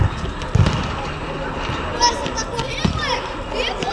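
Dull thumps of a volleyball being struck by hand, three in all, the loudest about a second in, with players' voices calling out between the hits.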